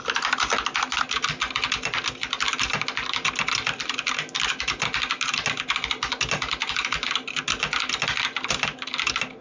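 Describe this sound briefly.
Fast typing on Akko wireless mechanical keyboards, switching between the 65% 3068 with tactile Akko Orange switches and the 75% 3084 with tactile Gateron Orange switches. The key presses run as a dense, steady clatter.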